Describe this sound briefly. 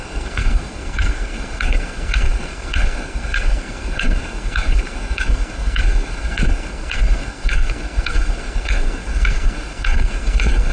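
A hiker's footsteps on packed snow.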